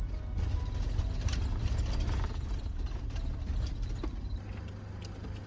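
Toyota van driving on a snow-covered road, heard from inside the cab: a steady low engine and road rumble with scattered light clicks. The rumble drops somewhat in level about four and a half seconds in.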